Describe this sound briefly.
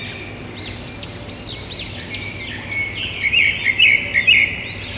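Songbirds singing.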